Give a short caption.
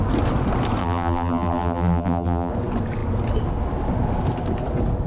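A boat motor running steadily with wind buffeting the microphone, plus a few light ticks or knocks against the hull.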